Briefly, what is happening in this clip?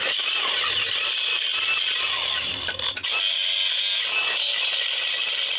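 Cordless angle grinder grinding a steel wheel rim, throwing sparks: a loud high whine with harsh grinding noise, broken by several short pauses before it carries on.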